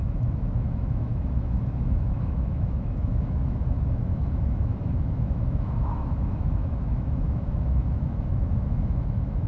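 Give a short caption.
Shinkansen bullet train running at speed, heard from inside the vestibule between cars: a steady deep rumble and rush with a faint high whine.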